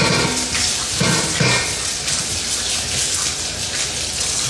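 Tap water running over raw peeled shrimp in a metal colander as they are rinsed, a steady splashing hiss with a few sharp knocks in the first two seconds. The water cuts off near the end.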